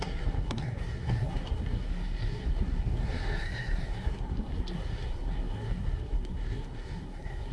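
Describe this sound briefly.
Steady wind and road noise on the microphone of a GoPro mounted on a moving bicycle, with scattered light clicks and rattles.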